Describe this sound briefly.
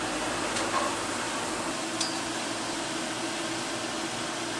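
Steady mechanical hum of a food stall's appliances, with a few sharp clicks and knocks of kitchen utensils.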